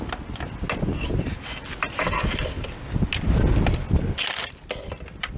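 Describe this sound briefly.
Socket ratchet on a long extension bar clicking in short bursts of strokes with pauses between, turning a bolt.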